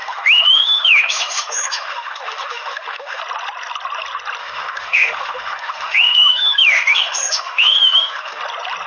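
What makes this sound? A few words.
thrush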